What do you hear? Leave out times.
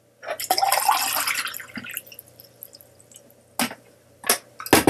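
Water poured from a filter pitcher into a drinking glass in two splashing pours.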